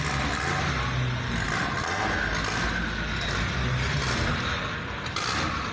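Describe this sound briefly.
Car engine running at idle, a low steady hum that wavers a little, with a few short clattering knocks over it.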